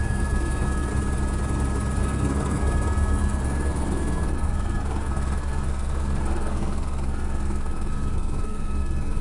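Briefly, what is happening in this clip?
Eurocopter AS350 B2 Écureuil helicopter running, heard from inside the cockpit.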